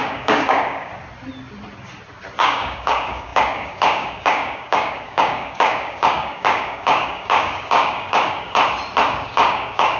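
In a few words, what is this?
jump rope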